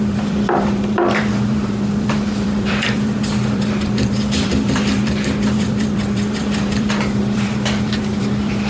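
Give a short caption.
Soft scratching of a watercolour brush stroking across paper.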